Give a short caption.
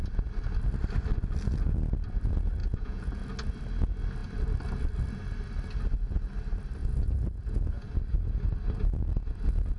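Toyota Tacoma prerunner pickup being driven over a dirt and gravel rally course: the engine running under load with the rumble of tyres on the rough surface.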